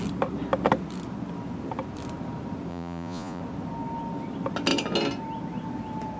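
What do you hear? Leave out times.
Scattered metallic clicks and taps of a long T-handle Phillips screwdriver tightening the loose fuel pump screws on a Kohler Magnum 8 engine.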